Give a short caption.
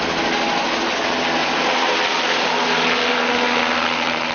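Helicopter flying low overhead.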